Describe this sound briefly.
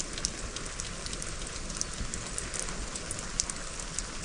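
Rain falling on an ice-crusted plastic tarp: a steady hiss dotted with many small sharp taps of drops striking the sheet.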